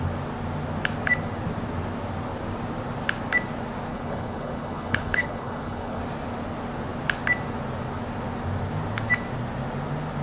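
EKEN H9 action camera beeping as its buttons are pressed: five times, about every two seconds, a small click followed by a short high beep.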